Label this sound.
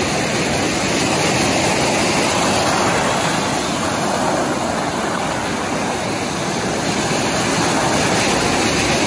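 ocean waves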